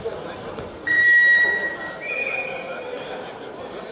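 A loud, steady high-pitched signal tone about a second in, held for about half a second and ringing on in the hall. A fainter, slightly higher tone follows about a second later, over crowd chatter.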